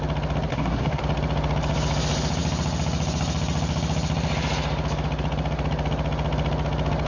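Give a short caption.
Engine-driven circular sawmill running steadily while its large blade cuts lengthwise through a petai log.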